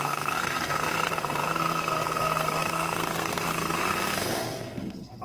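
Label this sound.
model airplane engine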